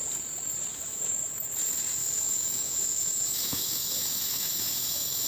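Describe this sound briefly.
Steady high-pitched drone of forest insects such as crickets or cicadas.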